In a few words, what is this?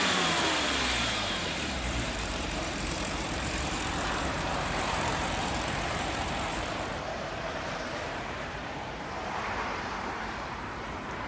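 car engine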